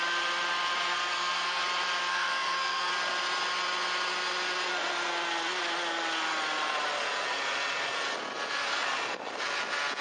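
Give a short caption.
Honda NS-1's 50cc two-stroke single-cylinder engine revving up through the gears.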